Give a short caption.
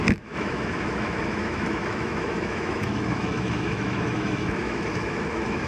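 Avanti top-load washing machine filling with warm water: a steady rush of water into the tub on the auto water-level cycle.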